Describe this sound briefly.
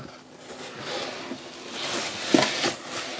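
Cardboard packaging handled by hand.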